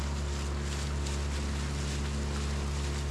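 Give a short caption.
A small boat's motor running steadily under way, with wind noise over it.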